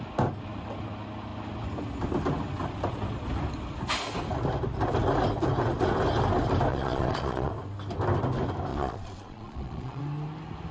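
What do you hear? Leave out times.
Mack LR garbage truck's diesel engine running.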